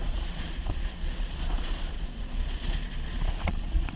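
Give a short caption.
Personal watercraft engine running at speed, with wind buffeting the microphone and water rushing past the hull.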